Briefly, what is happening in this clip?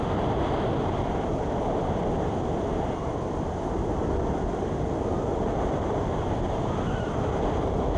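Steady wind rushing and buffeting over the microphone of a camera held out during a tandem paragliding flight.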